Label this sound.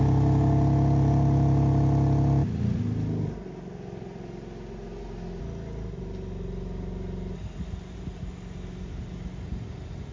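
car engine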